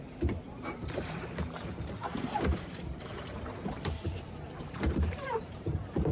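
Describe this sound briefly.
Oars of a rowboat knocking in their oarlocks as it is rowed.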